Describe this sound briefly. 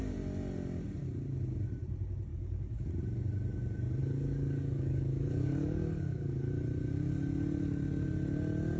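Polaris RZR 1000 side-by-side's 999 cc parallel-twin engine revving up and down again and again as it spins its tyres, stuck in a mud hole.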